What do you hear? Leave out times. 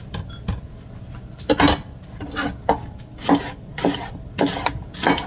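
Kitchen knife chopping and slicing vegetables (bell pepper, onion, garlic) on a plastic cutting board.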